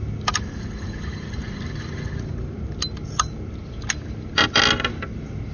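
Zebco 33 spincast reel being handled: a sharp click about half a second in, a few lighter clicks, then a short rattling run of clicks about four and a half seconds in, the loudest sound.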